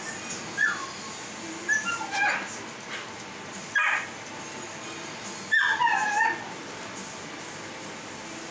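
A dog whimpering and yipping in short, high calls that fall in pitch: four bouts, the last and loudest coming about two-thirds of the way through, over a steady hiss.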